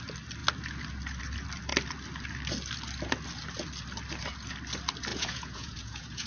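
Several dogs tearing and chewing at a whole raw chicken hanging on a chain, making many irregular sharp clicks and snaps of biting and ripping flesh.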